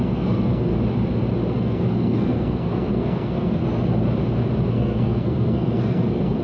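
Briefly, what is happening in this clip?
Steady rumble of a CPTM electric commuter train running at speed, heard from inside the passenger car, with a few faint clicks from the wheels on the track.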